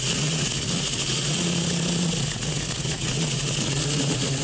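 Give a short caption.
Motorcycle engine running at road speed, its pitch stepping up and down again and again as the throttle and gears change, over a steady rush of wind.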